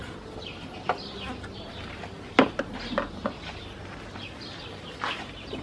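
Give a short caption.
Birds chirping in the background, with a handful of sharp clicks and knocks of a hand tool on metal parts as a car's drive belt is worked back into place.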